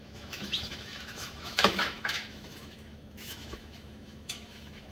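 A few light, scattered clicks and knocks with faint rustling, the loudest about two seconds in: clothes hangers and laundry handled on a metal drying rack.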